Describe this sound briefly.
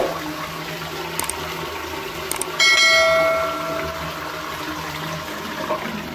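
Low-level toilet cistern with newly replaced flush parts being flushed.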